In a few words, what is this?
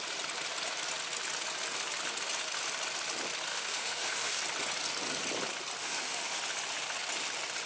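motorcycle engine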